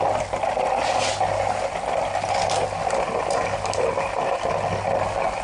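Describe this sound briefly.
Oil sizzling and bubbling in a wok as toothpick-skewered beef deep-fries, a steady hiss.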